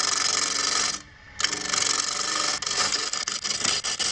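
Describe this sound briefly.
Scattered knocks and clicks as a branch blank is fitted between centres and the tool rest is set on a small benchtop wood lathe.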